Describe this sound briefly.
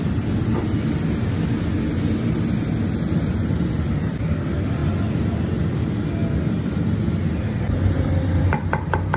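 A knife chopping grilled arrachera (skirt steak) on a steel taco griddle.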